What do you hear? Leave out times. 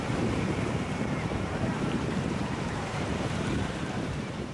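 Small sea waves washing in and breaking over low rocks, with wind buffeting the microphone.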